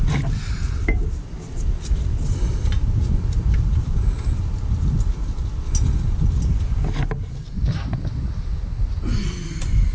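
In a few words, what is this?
impact wrench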